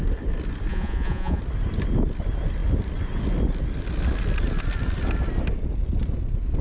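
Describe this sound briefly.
Strong headwind buffeting the microphone in a steady low rumble while riding an electric recumbent trike along an asphalt road.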